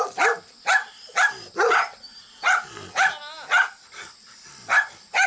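Dogs barking hard and repeatedly, about a dozen sharp barks at uneven spacing. This is territorial barking at an unfamiliar dog.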